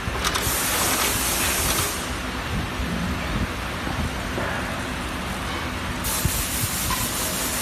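Automatic snap button attaching machine running with a steady low rumble, overlaid by hissing stretches that start and stop abruptly. The longest two run about two seconds each, in the second half.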